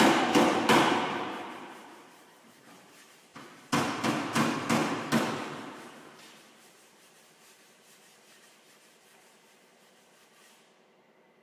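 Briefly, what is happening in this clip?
Hammer blows on the sheet-steel rear fender of a Mitsubishi L200 pickup, panel beating out dents.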